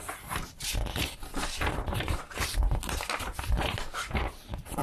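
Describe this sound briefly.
Pages of a book being turned quickly one after another, a continuous run of short papery swishes and flicks.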